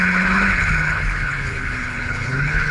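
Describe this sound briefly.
Polaris snowmobile engine running under way at a steady pitch.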